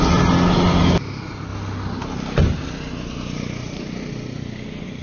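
A road vehicle's engine running under heavy rumbling noise, cut off abruptly about a second in. Then one sharp knock, followed by quieter roadside background.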